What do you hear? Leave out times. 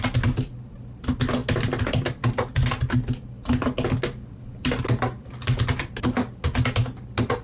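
Computer keyboard keys being typed in quick bursts of clicks with short pauses between them, as lines of assembly code are entered.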